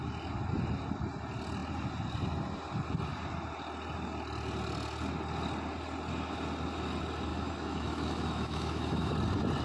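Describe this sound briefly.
Tractor diesel engine running under load while it tills a flooded paddy field with a rotary tiller, growing louder as it comes closer.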